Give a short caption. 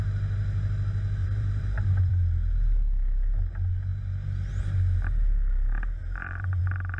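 Offroad trial buggy's engine running under load from inside the cabin, its revs rising and falling as the driver works the gears.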